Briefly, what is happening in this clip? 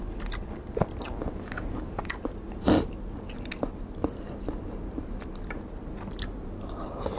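Close-miked eating sounds: a person biting and chewing a vegetarian meatball, with many small wet mouth clicks.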